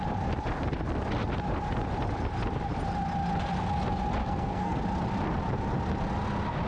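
Rental racing kart's engine running at speed through corners, recorded onboard: a steady engine note over a low rumble, dipping slightly near the end.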